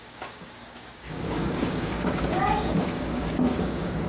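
Crickets chirping in a steady high trill, joined about a second in by the rumble and knocks of a plastic storage tub being handled and pulled from its shelf rack. The loudest knock comes near the end.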